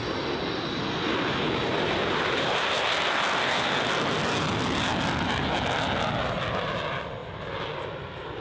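Lockheed Martin F-35B's single Pratt & Whitney F135 engine in full afterburner as the jet lifts off and climbs away: a loud, rough jet noise with a crackle, at its loudest in the middle, then duller and quieter from about six and a half seconds in as the aircraft pulls away.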